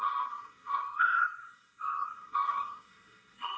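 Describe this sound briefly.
A set of single-note Christmas-cracker pitch whistles blown in turn, each a different note, picking out a tune: about twenty short, breathy toots in quick succession, ending on a longer, higher note.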